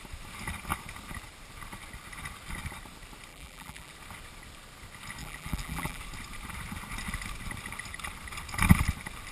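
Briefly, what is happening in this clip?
Mountain bike riding fast down a dirt singletrack: a steady rumble and rattle of tyres and bike over the rough trail, with sharper knocks as the wheels hit bumps and a small log crossing.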